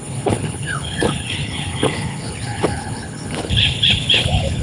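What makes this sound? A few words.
footsteps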